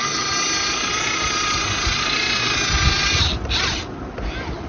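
Yigong RC excavator's small electric gear motors whining steadily as it crawls forward on its tracks. The whine stops about three and a half seconds in, followed by a few short, fainter bursts of motor whir.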